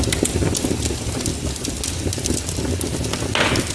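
Wood fire crackling: scattered small pops and snaps over a low rumble, with one louder pop about three and a half seconds in.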